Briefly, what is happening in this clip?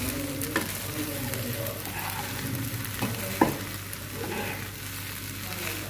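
Biryani rice frying in a nonstick kadai on a gas stove while a spatula stirs and turns it, with a few sharp clicks of the spatula against the pan.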